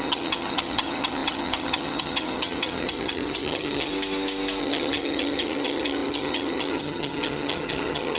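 Portable milking machine running: its electric vacuum pump hums steadily while the pulsator on the bucket lid clicks in a fast, even rhythm.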